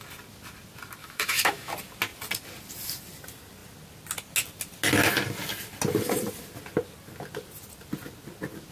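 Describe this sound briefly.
Mostly quiet, with a few short, faint rustles and snips of paper being handled and cut with scissors.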